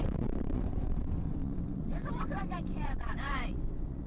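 Loud rumbling road and engine noise inside a moving car, with a steady engine hum underneath. About halfway through, a voice joins in, its words unclear.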